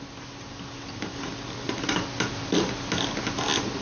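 Small mechanism of a Kodak Retina IIa camera being worked by hand at its top plate: a run of small, irregular sharp clicks starting about a second in.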